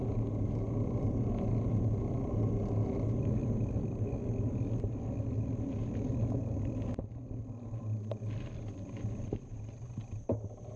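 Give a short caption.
Steady rumble of wind on the microphone and tyres rolling under a moving bicycle.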